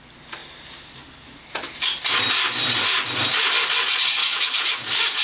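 Cub Cadet 1782's diesel engine being cold-started after glow-plug preheat, having sat unused since October: after a quiet couple of seconds the starter cranks and the engine catches and keeps running, loud, with uneven low pulses as it settles.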